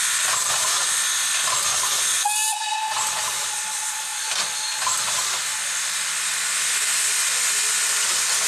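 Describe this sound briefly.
Ty2 2-10-0 steam locomotive starting its train: steam hissing.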